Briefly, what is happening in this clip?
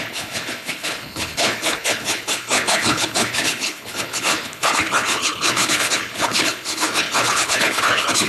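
A hand tool being worked quickly back and forth on the composite wing skin, a rasping, scraping sound of filing or sanding the edges of the cut-out opening in the wing tip.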